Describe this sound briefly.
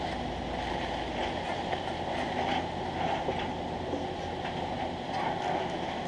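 Steady machine rumble from construction equipment, with scattered sharp metal clicks and knocks.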